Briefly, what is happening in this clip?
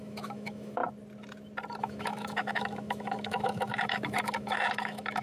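Porous volcanic rock pieces being handled and set onto a sand-strewn stone slab: irregular clicks, knocks and gritty scrapes of rock on rock and on sand.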